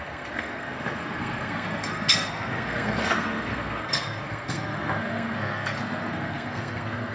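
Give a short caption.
Auto-repair-shop background: a steady din with an on-and-off low hum, broken by several sharp metallic clinks and clanks of tools.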